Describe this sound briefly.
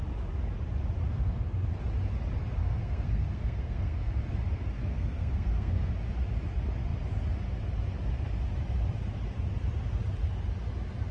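Wind buffeting the microphone: a loud, uneven low rumble over faint outdoor city background.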